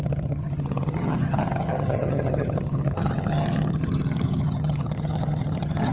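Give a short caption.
Pit bike's single-cylinder four-stroke engine revving hard, its pitch rising and falling over and over.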